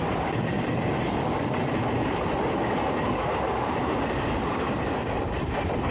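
Train wheels running on the rails: a loud, steady rattle of wheel-and-track noise.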